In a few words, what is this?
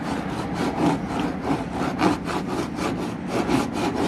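hacksaw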